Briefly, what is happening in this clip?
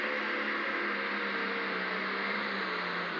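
Pro Stock pulling tractor's turbocharged diesel engine running flat out under load as it pulls the sled, with heavy smoke from the stack.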